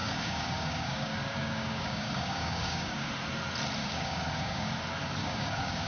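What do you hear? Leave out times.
A large engine running steadily under load.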